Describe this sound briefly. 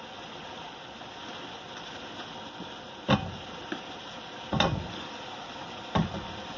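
Pork belly and vegetables simmering and sizzling quietly in a wok.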